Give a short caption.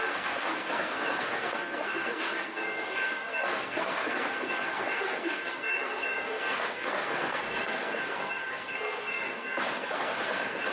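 Loaded coal hopper cars rolling past over a grade crossing: a steady clatter of steel wheels clicking over rail joints, with a steady high squeal of wheels against rail held throughout.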